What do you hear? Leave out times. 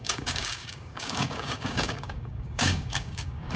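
Aluminum foil crinkling and rustling under hands laying raw pike fillets on it in a wire grill basket.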